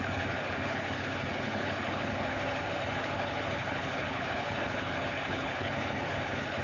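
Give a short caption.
Small gasoline engine of a Frontier OS23 portable bandsaw mill running steadily at idle, with an even hum and no change in speed.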